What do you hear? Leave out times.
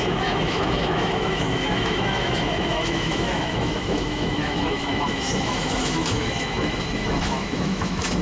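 Stockholm metro (tunnelbana) train running through a tunnel, heard from inside the car by the doors.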